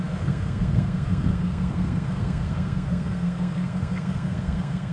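Land Rover Defender engine running at low revs as the truck crawls down a steep dirt slope, a steady low drone without changes in pitch.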